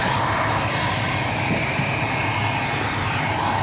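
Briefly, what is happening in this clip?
A handheld hot-air dryer blowing steadily, drying freshly sprayed leather lacquer. Its sound wavers a little as it is moved over the surface.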